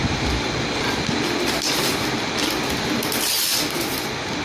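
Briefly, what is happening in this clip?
Paper being torn by hand over a steady fan hum.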